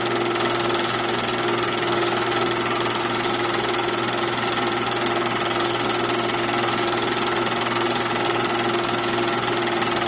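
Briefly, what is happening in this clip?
Film projector running: a steady mechanical whir and clatter with a constant hum and a higher whine, unchanging throughout.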